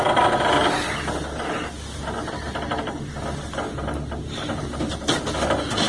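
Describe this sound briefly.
Enclosed ropeway gondola cabin travelling along its cable.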